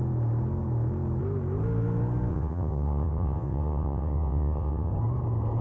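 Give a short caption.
Dirt late model's V8 engine racing, heard from inside the cockpit.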